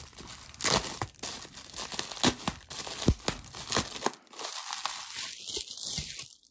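Bubble wrap crinkling and rustling as it is pulled off a small glass bottle, with a few sharp crackles. The handling dies away near the end.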